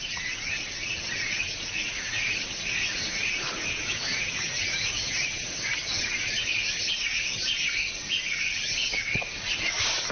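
A steady chorus of insects chirping, in even pulses, over a constant outdoor hiss.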